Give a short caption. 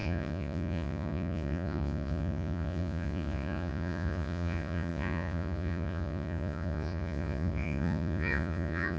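Outdoor street ambience.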